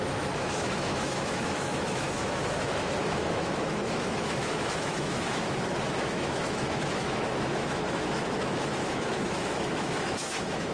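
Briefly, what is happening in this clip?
Inside the cab of an Alco WDM3A 3100 hp diesel locomotive running at speed: steady engine and rail noise.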